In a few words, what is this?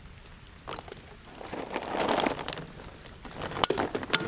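pouring water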